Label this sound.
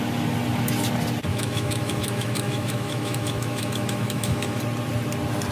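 hand tool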